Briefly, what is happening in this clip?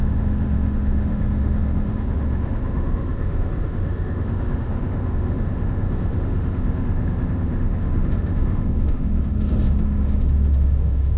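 Scania R520's V8 diesel engine running while the truck drives, heard from inside the cab as a steady low drone.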